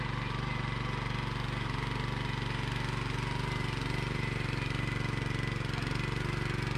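A Búfalo walk-behind tractor's engine runs steadily while it works the soil.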